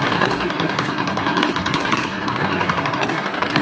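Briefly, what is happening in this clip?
Fireworks going off in a dense, continuous barrage of rapid pops and crackles, with sharper cracks scattered throughout.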